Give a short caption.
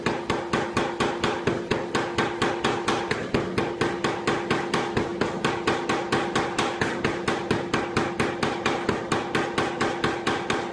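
Anyang pneumatic power hammer pounding a red-hot iron bar between its dies in a rapid, steady run of even blows.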